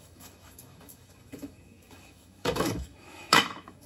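Kitchen handling sounds: a short scrape about two and a half seconds in, then one sharp click as the small electric chopper's bowl is taken hold of.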